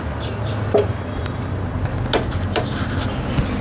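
Click-type torque wrench giving one sharp click about a second in, the sign that the brake pad pin has reached its set 15 N·m, then two lighter metallic ticks from tools being handled, over a low steady hum.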